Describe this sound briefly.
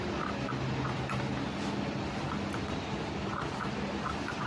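Hair scissors snipping through the ends of an artificial braid: many quick, irregular small snips, over a low steady hum.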